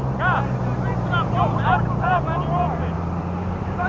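Distant shouts and calls of rugby players across an open field during a stoppage, over a low steady hum that fades out shortly before the end.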